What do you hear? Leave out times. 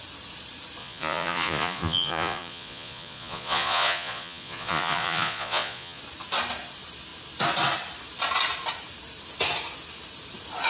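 Dishes and plates clattering and wall-cabinet doors knocking during kitchen tidying, in scattered clusters of short knocks and clinks over a steady hiss.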